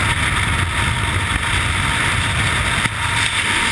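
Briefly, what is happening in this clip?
Freefall wind rushing over a helmet-mounted camera's microphone, a loud steady rush.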